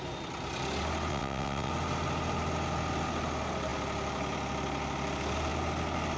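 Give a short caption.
Sonalika tractor's diesel engine running under load as its hydraulic tipper raises a trolley full of soil.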